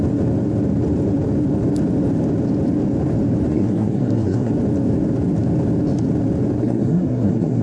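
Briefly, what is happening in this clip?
Jet airliner cabin noise during the climb after takeoff: a loud, steady roar of the engines and rushing air, heard from inside the cabin, with a faint hum held at one pitch.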